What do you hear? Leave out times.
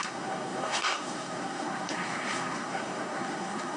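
Chef's knife slicing mushrooms on a plastic cutting board.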